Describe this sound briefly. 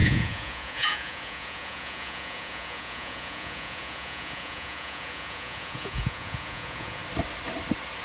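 Steady low hiss with faint humming tones, the background of an open control-room intercom feed, broken by a few sharp clicks.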